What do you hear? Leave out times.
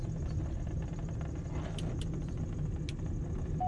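Diamond DA42's twin engines and propellers heard from inside the cockpit, running at low power as the aircraft rolls out and taxis after landing.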